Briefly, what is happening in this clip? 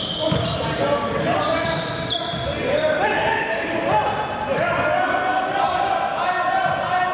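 Basketball game in a large gym: a ball bouncing on a hardwood court, with players' shouted calls throughout, echoing in the hall.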